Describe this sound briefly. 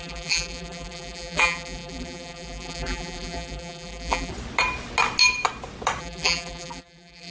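A metal spoon clinking against a small glass bowl while stirring: two sharp clinks.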